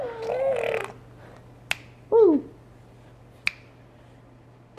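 Two single sharp hand claps about two seconds apart, made by a parent clapping at a baby. Before them is a baby's vocal sound of about a second, and a short voice sound falling in pitch follows the first clap.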